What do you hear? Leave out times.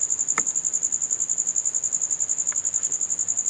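Insect chirping: a high, steady trill of rapid, even pulses.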